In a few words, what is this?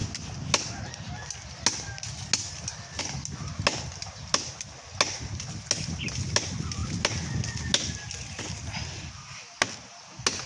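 wood chopping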